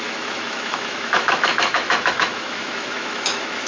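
Spinach and pepper paste sizzling in a hot pan, with a quick run of about ten taps of a wooden spatula against the pan a little over half a second in, and one more knock near the end.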